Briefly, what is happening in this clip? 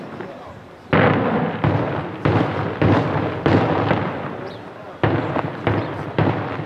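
Daytime aerial fireworks: rapid volleys of firecracker bangs and shell bursts crackling overhead.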